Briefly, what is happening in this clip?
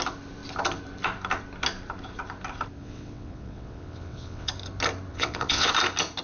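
Quick clicks and taps of screws and a thin metal driver tool knocking and scraping against a plastic touchscreen mount and the metal frame as the screws are fed into their holes and turned, in two bursts with a short pause between.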